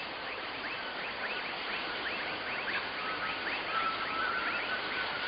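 Tropical forest ambience: a steady hiss with a short rising chirp repeated about three times a second.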